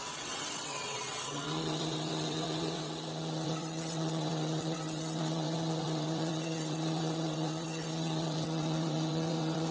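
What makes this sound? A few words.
woodworking machine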